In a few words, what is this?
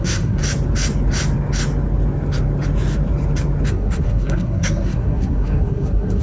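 marker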